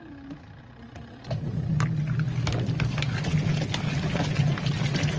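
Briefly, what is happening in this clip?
Sharp twin-tub washing machine's wash motor running and churning a load of clothes in the tub, with a low hum and swishing.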